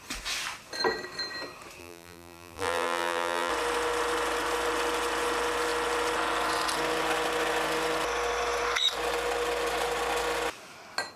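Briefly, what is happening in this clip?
Metalworking sounds: a run of metal clanks and knocks.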